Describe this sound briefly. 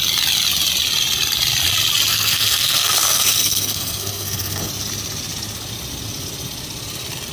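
A vehicle passing by.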